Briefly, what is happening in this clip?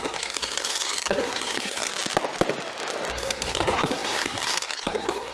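Aerial fireworks bursting.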